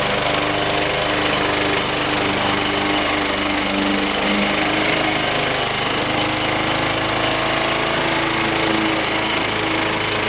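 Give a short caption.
Walk-behind lawn mower's small single-cylinder gasoline engine running steadily under its own power, fed on gasoline vapor from a bubbler-type vaporizer instead of liquid fuel.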